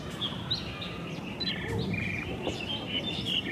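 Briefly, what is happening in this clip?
Small birds chirping and twittering, many quick high calls overlapping, with a short buzzy note now and then.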